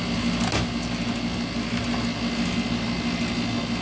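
A steady low hum in a small room, with one sharp click about three-quarters of a second in.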